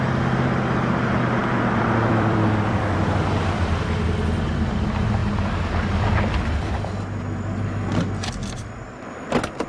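Car engine running with a steady low hum and road noise, dying away about eight and a half seconds in, with a couple of sharp clicks near the end.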